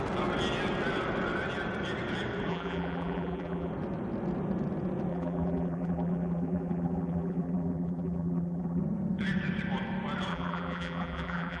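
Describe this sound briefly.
Proton-M rocket climbing after liftoff, its engines giving a steady rumble. A voice comes through at intervals over the noise.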